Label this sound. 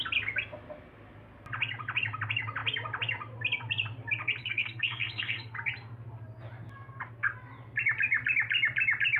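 bulbul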